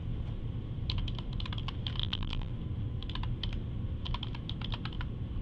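Computer keyboard typing in three quick runs of keystrokes, after a single click near the start.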